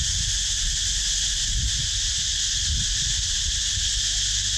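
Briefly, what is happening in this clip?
Cicadas singing in the trees: a continuous shrill, even buzz.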